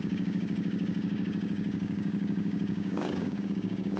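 Ducati Diavel motorcycle engine running loud on a ZARD aftermarket exhaust, a steady fast-pulsing note. Near the end come a few sharp cracks about a second apart.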